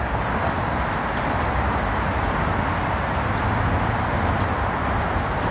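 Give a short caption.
Steady city road traffic.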